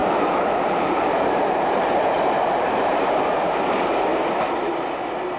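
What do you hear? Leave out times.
Steam train hauled by a BR Standard Class 4 2-6-4 tank engine running through a station without stopping. It grows louder on the approach.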